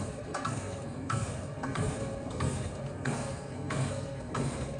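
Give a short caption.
Automatic volumetric cup sachet packing machine running, filling and sealing nut snack sachets.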